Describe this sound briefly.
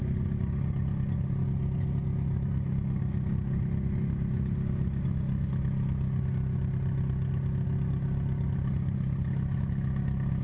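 Demolition derby car's engine running steadily, heard from inside the car, with a few sharp knocks now and then.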